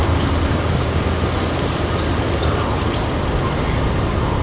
Dubove Park, Spearwood, Western Australia - Popular Dog Park - Birds, Dog and Anthropophony.
Apologies about the rather crude mastering on this - still learning how to remove wind gust noises smoothly.
Had to cut the recording short as my friend, who lives adjacent the park, brought his dogs down for a chat.
This park is very popular at 5pm with the local dog owners - original-to-the-area Italians, Croatians and Anglo Australians make an excellent, ragtag group of dog owners.
Recorded with h2n - surround mode. Zoom windjammer.